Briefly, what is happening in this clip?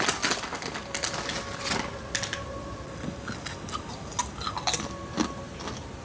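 Clear plastic snack bag crinkling and rustling as hands rummage through it, mixed with crunching and chewing as a snack is eaten; irregular crackles throughout.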